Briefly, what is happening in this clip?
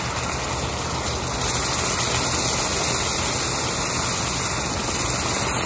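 Water from a garden hose spraying and splashing onto a freshly poured aluminum casting and the ash around it, the hot metal sending up steam.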